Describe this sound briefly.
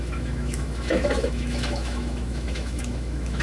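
Kitchen work sounds over a steady low hum: a few sharp knocks of dishes or utensils at the counter.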